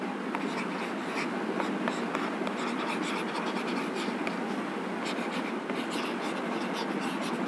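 Stylus nib scratching across a writing tablet in quick short strokes as handwriting is written, faint over a steady background hiss.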